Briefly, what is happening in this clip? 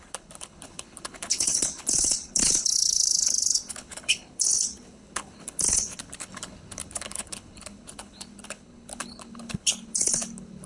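A caged rambatan Doraemon calling in a series of short, sharp, high-pitched chips. They come in irregular clusters.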